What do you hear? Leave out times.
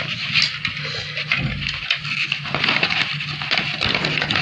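Paper and green card being handled and folded: continuous rustling and crinkling with many small clicks and taps.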